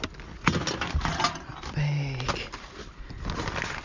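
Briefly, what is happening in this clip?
Empty aluminium drink cans and glass and plastic bottles clinking and rattling as gloved hands rummage through a full wheelie bin, with paper bags rustling.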